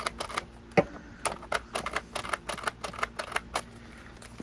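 3.5 mm headphone jack plug being pushed in and out of the Bush PS404 cassette player's headphone socket, making a quick run of small plastic-and-metal clicks and scrapes, the loudest about a second in. The plug is working freshly sprayed contact cleaner into a dirty socket that had been making noise.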